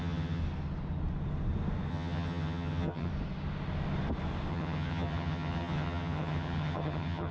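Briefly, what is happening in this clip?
Wind buffeting the microphone over vehicle road noise.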